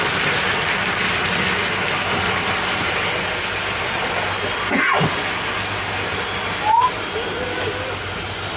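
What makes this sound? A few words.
model train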